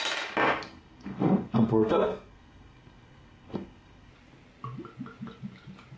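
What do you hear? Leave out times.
A crown cap being levered off a glass beer bottle with a metal bottle opener.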